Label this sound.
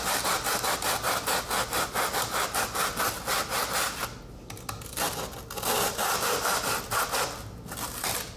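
hand saw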